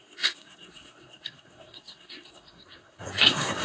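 Coloured pencil scratching on sketchbook paper, starting a little after three seconds in and much louder than the faint light ticks before it.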